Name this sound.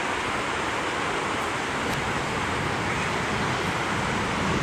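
engine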